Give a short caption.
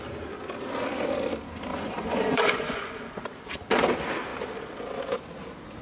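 Longboard wheels rolling on asphalt.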